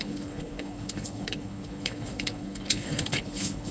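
Scattered light clicks and taps of a screwdriver and wire being worked into the screw terminals of a plastic switch board, over a steady low hum.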